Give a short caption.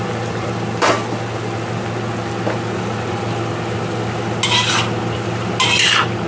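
Metal spatula and ladle scraping and clanking against a wok as bean sprouts, mushrooms and chicken are stir-fried, over a sizzle and a steady low hum.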